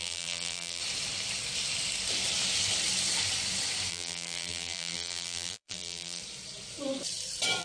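Chicken and spices frying in oil in a nonstick pan: a steady sizzling hiss that cuts out briefly about five and a half seconds in and comes back quieter, with a few spatula knocks against the pan near the end.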